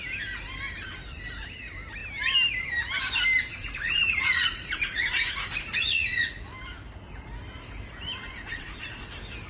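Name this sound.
parrot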